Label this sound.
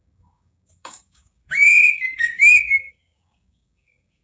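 thrush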